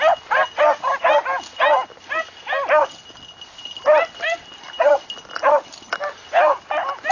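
Beagles baying in quick, repeated yelping calls, several a second, breaking off for about a second near the middle and then going on more spaced out.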